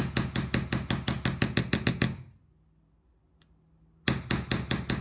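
Small mallet tapping a punch in quick light strikes, about seven a second, driving a roll pin flush into a charging-handle base. Two runs of taps with a pause of about two seconds between them.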